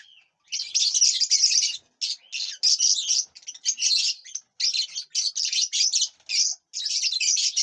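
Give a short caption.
Lovebirds chattering: rapid, shrill, high-pitched chirps in near-continuous bursts with brief pauses.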